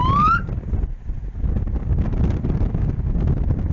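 Wind buffeting the microphone, a loud, steady low rumble. A rising pitched tone with overtones ends about half a second in.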